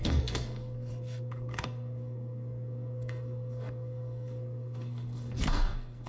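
Scattered knocks and two heavier thumps, about half a second in and again about five and a half seconds in, over a steady low hum.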